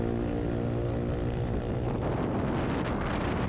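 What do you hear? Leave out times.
Motor vehicle engines in street traffic idling and revving, their pitch shifting up and down.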